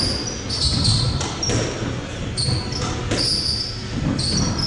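Squash rally: the ball smacks off rackets and the walls in a quick exchange, a sharp hit every half second to a second, with short high squeaks of court shoes on the wooden floor.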